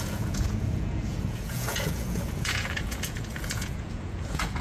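Freshly popped popcorn tipped out of a metal pan into a steel pot, rustling and pattering in several bursts, with a sharper clack near the end.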